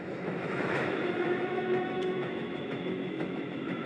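Soundtrack of a military montage playing: a steady rumbling drone with several sustained tones held underneath it.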